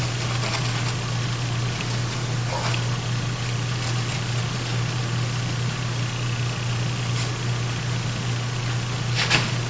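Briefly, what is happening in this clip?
Steady low hum throughout.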